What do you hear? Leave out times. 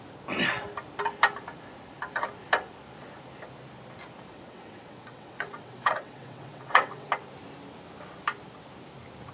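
Scattered metal clicks and clinks, some in quick little clusters, as a wrench and the cap of an EZ oil drain valve on a truck's oil pan are handled and the cap is put back on.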